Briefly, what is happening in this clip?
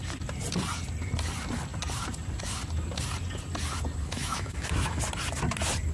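Irregular scraping and rubbing strokes of hand food preparation, with scattered sharp clicks.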